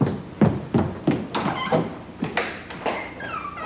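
Footsteps, about two or three a second, as someone walks to a door, with a creak that falls in pitch near the end.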